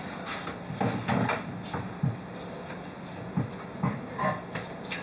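Scattered light knocks and clicks of kitchen containers and items being handled on a countertop, about ten of them, over a steady low hum.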